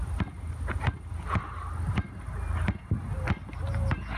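Basketball being dribbled on a hard outdoor court, with a sharp bounce about every two-thirds of a second over a steady low rumble.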